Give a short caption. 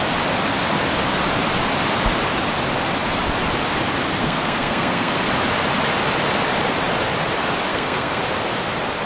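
River water rushing over rocks, a steady even rush.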